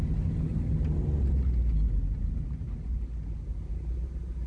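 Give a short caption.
Car engine and tyre rumble heard from inside a moving vehicle on a road strewn with loose gravel.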